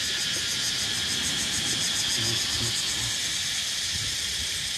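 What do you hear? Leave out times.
Steady chorus of tropical insects, a dense high-pitched buzz in several layers that holds throughout.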